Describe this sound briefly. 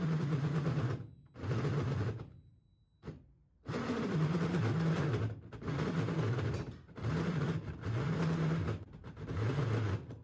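Cordless drill driving a hole saw through a bus's side skirt panel, run in a string of short bursts with brief stops, its motor pitch sagging and climbing back as it bogs under load. The cutter is labouring and getting hot enough that the bit is likely smoking.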